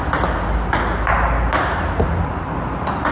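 Table tennis rally: the ball clicks sharply off the bats and the table in quick succession, about two hits a second, one player blocking with Sauer & Tröger Monkey long-pimpled rubber.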